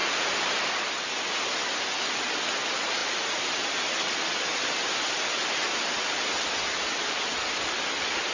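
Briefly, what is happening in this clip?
Steady rushing noise of water, even and unbroken with no swell or rhythm, starting and cutting off abruptly.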